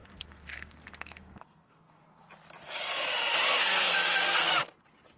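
Power drill driving a screw into the wooden frame for about two seconds, its whine dropping slightly under load before it stops abruptly. A few light knocks come before it.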